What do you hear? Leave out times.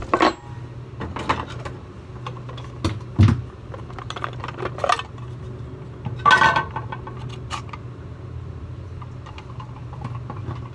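Clicks, taps and clatter of metal drill bits and a drill being handled.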